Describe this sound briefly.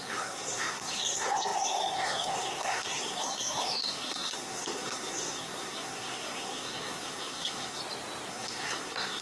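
Several small birds chirping and twittering.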